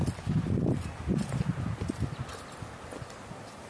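Irregular low thumps and rumble from walking with a handheld camera, footsteps and handling noise together. They are loudest in the first two and a half seconds, then settle to a quiet background.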